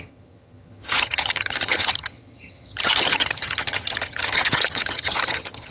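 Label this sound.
candy wrapper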